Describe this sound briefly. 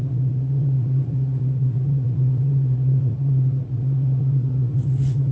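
Steady low hum of a running refrigerator.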